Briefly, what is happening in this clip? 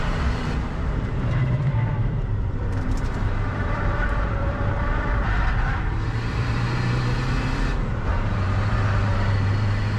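Seat Ibiza FR's 2.0 TDI common-rail diesel engine running hard on track, heard from inside the cabin together with tyre and road noise. Its pitch holds and shifts between gears.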